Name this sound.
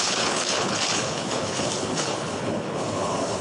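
newspaper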